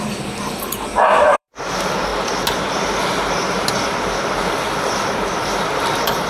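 A dog barks once, a short loud bark. After it comes a steady hiss of light drizzling rain, with a few sharp ticks.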